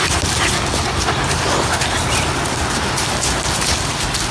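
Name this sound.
dog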